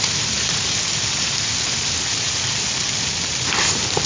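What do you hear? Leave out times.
Sleety snow pattering on nylon shelter fabric.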